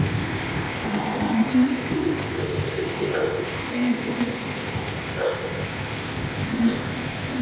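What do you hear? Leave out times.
Steady rushing noise of a kitchen chimney fan and an aloo paratha cooking on a tawa, with light scrapes of a steel spatula.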